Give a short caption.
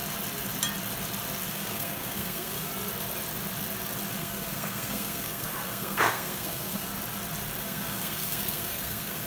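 Sukiyaki beef simmering and sizzling in sauce in an iron sukiyaki pot, over a steady low hum.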